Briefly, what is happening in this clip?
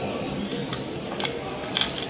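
Close-miked chewing and mouth sounds of someone eating with her hands.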